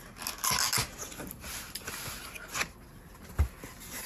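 Cardboard box of a Sony SRS-XB43 speaker being opened: two sharp snaps about a second in as the lid's locking tabs are pulled free, then cardboard rustling as the lid is lifted, and a low thump near the end.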